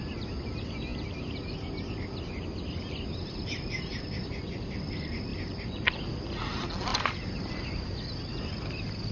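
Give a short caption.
Outdoor insect chorus: a steady high buzzing with a fast even pulse.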